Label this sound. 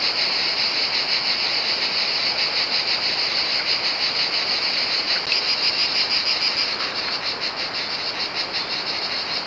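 cricket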